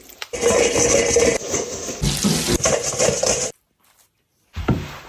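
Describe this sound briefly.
Kitchen sounds cut together: a fork whisking batter and clinking against a stainless steel mixing bowl, and oil sizzling in a deep fryer. Broken by abrupt cuts and short silences.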